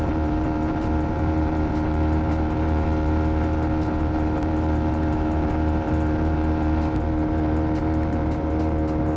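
Boat engine running loudly at a steady speed, holding one even pitch.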